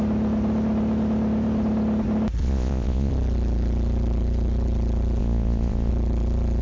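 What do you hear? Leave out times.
Alfa Romeo 155 cold start at the exhaust.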